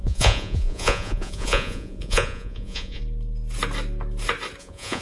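Kitchen knife chopping a peeled onion on a cutting board. Sharp knocks come about every two-thirds of a second, then quicken into closer cuts from about three and a half seconds in.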